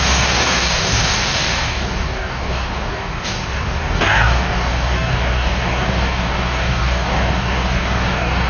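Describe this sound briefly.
Hyundai 220LC hydraulic excavator's diesel engine running steadily as the machine works and swings.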